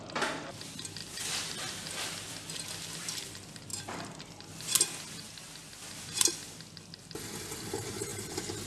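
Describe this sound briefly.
Live crabs scrabbling and clicking in a pot as they are prodded with a knife and a metal tool.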